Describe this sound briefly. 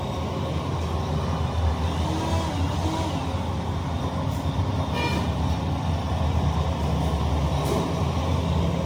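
Heavy machinery running on a factory floor with a steady low hum and mechanical noise, with a couple of faint clanks.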